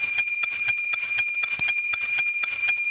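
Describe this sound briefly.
NOAA 19 weather satellite's analogue APT image signal, received and FM-demodulated by radio: a steady high tone with a fast, regular tick-tock beat, over radio hiss.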